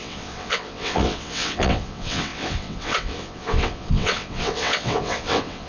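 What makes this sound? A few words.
clicks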